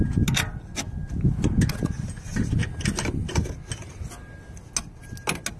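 Irregular metal clicks and clinks from a ratcheting wrench and the alternator being worked loose from its mounting bolts, over a low rustle of hands and sleeve against engine parts. The clicks come singly, not as a steady ratchet run, with a small cluster of them near the end.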